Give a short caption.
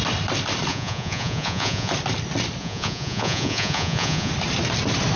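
Metal blade chopping sticky rice dough in an aluminium pan, its edge knocking on the pan bottom in quick, irregular clicks, over a steady low hum.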